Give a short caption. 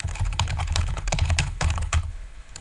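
Typing on a computer keyboard: a few bursts of rapid keystrokes.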